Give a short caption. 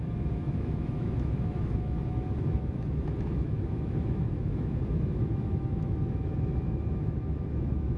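Airliner cabin noise on approach: the steady roar of the jet engines and rushing air heard from inside the cabin, with a faint whine that wavers slightly in pitch.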